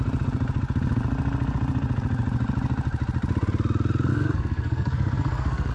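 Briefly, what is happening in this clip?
Enduro motorcycle engine heard from the rider's own bike, run at low speed with the throttle blipped again and again, so the pitch rises and falls as the bike crawls over rough ground.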